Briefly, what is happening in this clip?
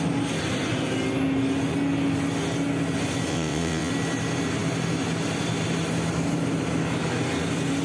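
SANY hydraulic excavator's diesel engine and hydraulics working under load, loud and close as heard from the cab, with a steady hum and hiss.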